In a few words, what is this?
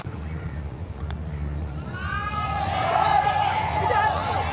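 golf putt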